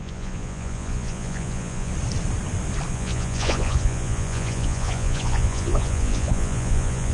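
Ambient sound from a kayak: water lapping and trickling against the hull over a steady low rumble and a high hiss, with a few faint ticks and clicks, most of them in the middle.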